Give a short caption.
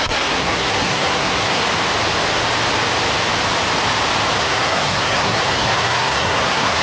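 Steady hiss of a breeze moving through large elephant ear (Colocasia esculenta) leaves, with a soft rustle of the leaves.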